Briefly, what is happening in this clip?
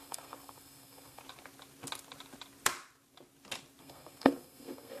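Scissors cutting through a stiff clear plastic clamshell package, giving irregular sharp snips and clicks with crinkling of the plastic. A faint steady hum runs underneath.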